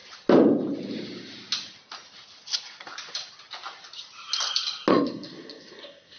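Carpet-fitting work: two sharp thuds, about half a second in and about five seconds in, each ringing on in the room, among small taps and rustles as the carpet is pressed and tucked along the wall.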